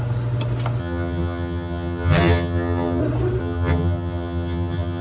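A steady low hum with scattered light clicks and one sharp thump about two seconds in, like something being knocked or set down.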